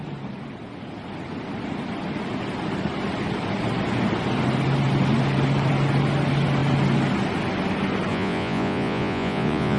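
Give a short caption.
Rushing, splashing water around a vehicle wading through floodwater.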